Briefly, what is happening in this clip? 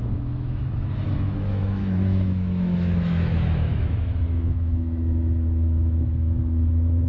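Car engine and exhaust driven through the gears on a winding mountain road.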